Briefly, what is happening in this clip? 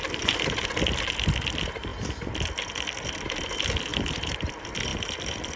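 Bicycle riding on an asphalt street: tyres rolling with a steady noise, and the bike rattling and clicking over small bumps in the road.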